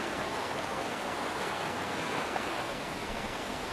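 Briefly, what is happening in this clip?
Shallow river water rushing over a flat rock riverbed in rapids.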